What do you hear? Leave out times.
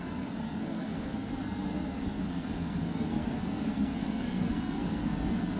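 PKP class EU07 electric locomotive hauling passenger coaches slowly into the platform, a steady low running noise that grows gradually louder as it approaches.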